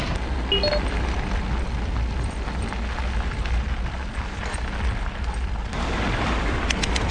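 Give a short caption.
Wind rumbling on a ride camera's microphone.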